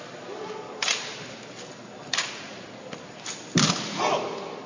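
Drill rifles being slapped and struck in a squad's armed drill routine: sharp claps about a second apart, then the loudest, heaviest thud nearly four seconds in as the squad drops to a kneel with rifle butts grounded, followed by a brief shout.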